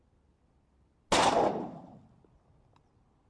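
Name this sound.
shotgun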